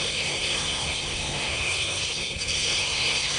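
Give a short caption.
Cordless angle grinder with a cut-off disc cutting through perforated steel angle.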